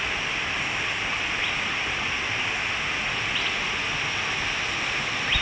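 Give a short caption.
Steady outdoor forest ambience: an even hiss with a constant high-pitched drone, broken by a few faint clicks.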